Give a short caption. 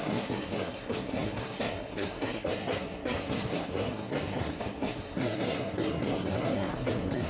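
Wheels of a moving Indian express train coach running over the rails: a fast, uneven clickety-clack of sharp clicks over a steady rumble.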